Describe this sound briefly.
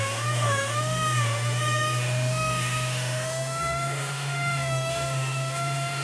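Air-powered orbital sander sanding the plywood top of a speaker cabinet, a steady whine whose pitch dips a little as it is pressed onto the wood.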